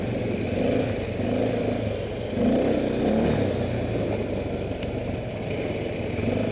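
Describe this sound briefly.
Kymco MXU 500 quad's engine running on the move, its pitch rising and falling with the throttle.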